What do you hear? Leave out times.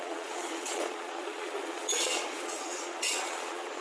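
A metal spoon clinking against glass falooda mugs and the metal counter: several sharp clinks.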